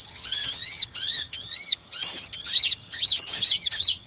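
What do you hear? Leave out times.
Sunbird lure recording: rapid, high-pitched chirping and twittering, the agitated ('ribut') calls of the kolibri ninja (Van Hasselt's sunbird) combined with sogon (sogok ontong) calls. The chirps come in dense runs broken by short gaps.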